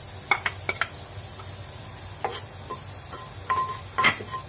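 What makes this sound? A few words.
spatula stirring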